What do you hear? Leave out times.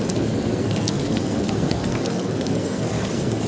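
River water rushing steadily past rocks, with a few faint clicks scattered through it.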